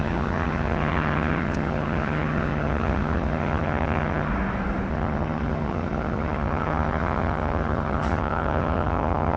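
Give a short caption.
Boeing 787 jet engines heard during touchdown and landing rollout.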